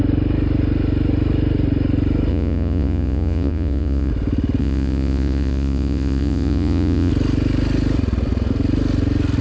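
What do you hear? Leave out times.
Yamaha Raptor 700R ATV's single-cylinder four-stroke engine running under load while riding a sand trail, its pitch dipping and rising a few times as the throttle is worked.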